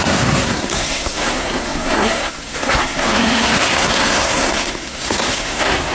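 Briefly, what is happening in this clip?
Wet block sponges being squeezed and rinsed by hand: water squelching and splashing out of them in repeated surges, with sharp crackles among them.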